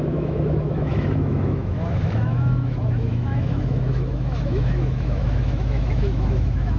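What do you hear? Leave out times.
Car engines.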